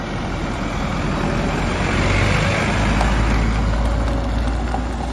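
Otokar minibus's diesel engine running close by with a steady low hum, growing louder toward the middle.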